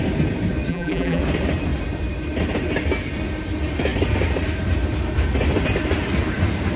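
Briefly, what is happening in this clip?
Freight train cars rolling past, a steady heavy rumble with steel wheels clicking over the rail joints and a faint high wheel squeal.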